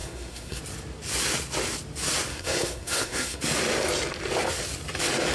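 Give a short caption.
Hands squishing and kneading foamy slime: many small sticky crackles, pops and squelches.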